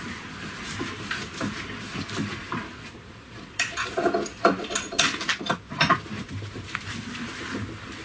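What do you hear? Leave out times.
Steel pipe being worked in a bench vise.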